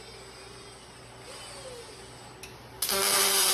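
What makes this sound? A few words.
welding arc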